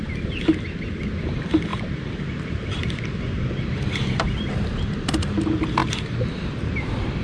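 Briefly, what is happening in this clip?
Steady wind rumble on the microphone and water lapping around a kayak, with scattered light clicks and knocks of rod and spinning-reel handling.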